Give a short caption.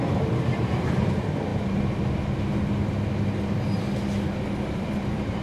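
Cummins ISL9 diesel engine of a 2011 NABI 40-foot transit bus running steadily, heard from the rear seat inside the cabin.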